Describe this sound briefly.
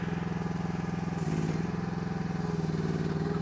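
KYMRON YH14 mini excavator's Briggs & Stratton engine running steadily while the boom and bucket are worked, its pitch dipping slightly a few times.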